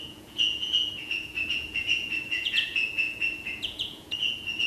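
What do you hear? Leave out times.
Ducklings peeping: runs of short, high-pitched peeps in quick succession, with brief gaps between runs.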